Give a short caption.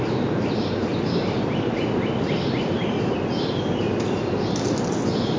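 Hunter Infiniti ceiling fan running on high, a steady whoosh of moving air and motor hum. Birds chirp over it in quick, irregular runs of short calls.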